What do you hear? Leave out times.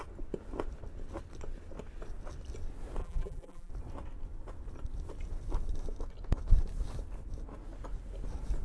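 A person chewing food close to the microphone, with crunchy bites and wet mouth sounds in a quick, uneven run of short clicks.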